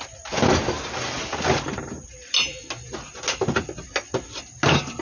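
Irregular knocks, clicks and scraping as a power amplifier's module board is slid and fitted back into its metal chassis and its wiring handled, with the loudest knocks about three-quarters of a second in and near the end.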